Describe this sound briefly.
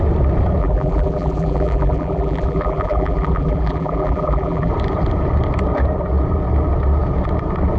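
Steady rush of wind and tyre noise picked up by a bicycle-mounted camera while a road bike rolls along a wet road at about 30 km/h.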